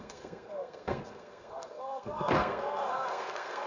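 Thuds of fighters' bodies and strikes in an MMA ring: two sharp thuds in the first second or so, then a loud slam about two and a half seconds in as a fighter is taken down onto the ring canvas. Crowd shouts rise around the slam.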